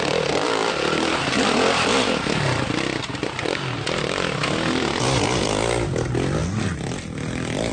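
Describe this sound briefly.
Enduro dirt-bike engines revving hard in bursts, the pitch rising and falling as the bikes climb over rock, with scraping and clatter.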